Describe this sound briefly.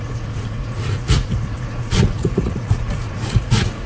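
Chef's knife cutting through raw butternut squash on a plastic cutting board: a handful of irregular knocks as the blade meets the board and the pieces are moved, over a steady low hum.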